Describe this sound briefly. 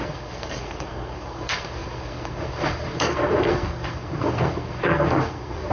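Close-up eating sounds of live coconut worms (palm weevil larvae), picked up with chopsticks and chewed whole.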